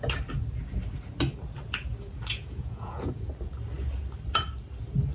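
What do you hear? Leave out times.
Close-miked chewing and wet mouth clicks of someone eating rice with a raw red chili, with a metal spoon now and then clinking and scraping in a ceramic bowl, over a low steady hum.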